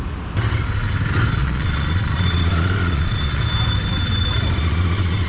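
Motorcycle engine running, getting suddenly louder about half a second in and then holding steady.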